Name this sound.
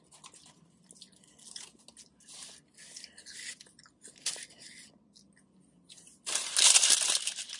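paper bag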